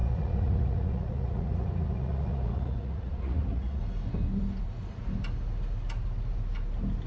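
Tow truck's engine running while backing a boat trailer down a launch ramp: a steady low rumble with a droning tone for the first three seconds, then a few light clicks in the second half.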